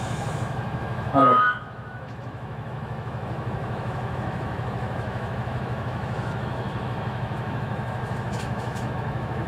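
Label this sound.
hum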